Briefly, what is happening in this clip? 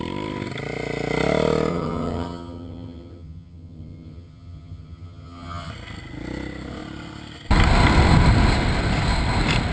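Dirt bike engine heard from the rider's helmet camera, its revs rising and falling as the bike is ridden over rough bush track.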